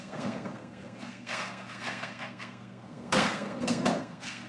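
Kitchen clatter of someone fetching ice cubes: a few rustles and knocks, the loudest a sharp knock a little over three seconds in.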